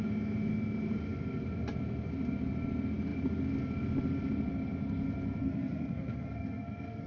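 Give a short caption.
Inside a 2007 MCI D4500CL coach, its Caterpillar C13 diesel runs under way with a deep rumble and a steady high whine.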